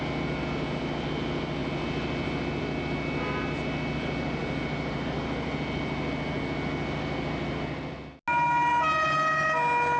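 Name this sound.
siren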